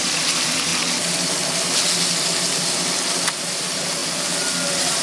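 Steady hiss over a low, even mechanical hum from the fish-grilling stall's kitchen equipment, with a single faint click about three and a half seconds in.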